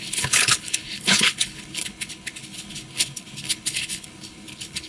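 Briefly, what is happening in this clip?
Marker pen nib scratching across paper in many short, faint strokes.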